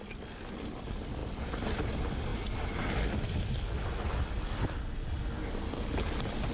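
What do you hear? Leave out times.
Wind buffeting the microphone of a rider-mounted camera on a descending mountain bike, over its tyres rolling across dry dirt and loose rocks, with scattered clicks and rattles from the bike.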